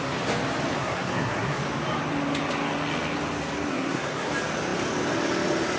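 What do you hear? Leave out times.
Steady motor hum over background noise, like a vehicle engine running nearby.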